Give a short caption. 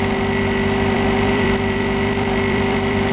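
A steady mechanical hum holding several fixed tones over an even rushing noise.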